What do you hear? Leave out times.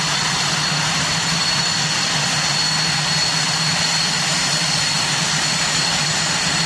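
The twin General Electric J85 turbojets of a Northrop F-5E Tiger II running on the ground: a steady rushing jet noise with two high, constant turbine whines on top.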